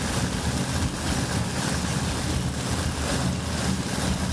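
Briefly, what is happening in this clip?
Monster truck engine idling with a deep, steady rumble that echoes in a large indoor arena.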